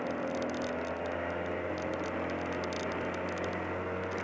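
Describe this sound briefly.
Easykart junior kart's two-stroke engine running hard on track, its pitch climbing on the straights and falling back as it slows for the corners, several times over.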